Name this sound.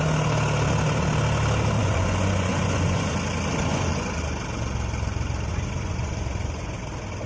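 harvester engine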